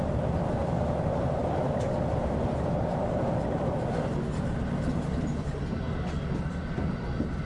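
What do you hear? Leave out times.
Limited express train running at speed, heard from inside the passenger car: a steady rumble of wheels on rail.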